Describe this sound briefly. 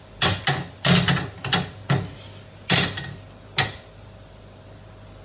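Kitchen utensil clatter.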